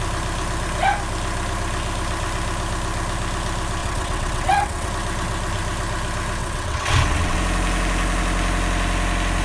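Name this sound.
boat engine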